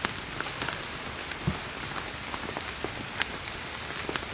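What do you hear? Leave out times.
Heavy rain falling steadily, with many scattered sharp clicks and taps and an occasional louder knock.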